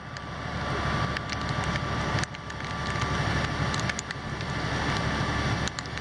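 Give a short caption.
Longtail boat's engine running steadily under way, mixed with wind buffeting the microphone and the hiss of heavy rain, with scattered sharp ticks throughout.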